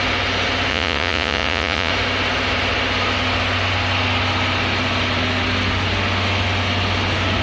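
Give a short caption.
JNR DE10 diesel locomotive's V12 diesel engine running steadily at low revs, a deep even hum as the locomotive creeps along at walking pace.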